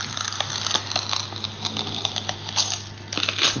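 Clear plastic security seal sticker being peeled off a cardboard box: the film crinkles and the adhesive crackles as it pulls away, with a few sharper, louder cracks near the end.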